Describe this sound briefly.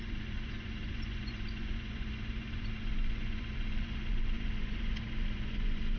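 Mini excavator's diesel engine running steadily as it tracks up a bank.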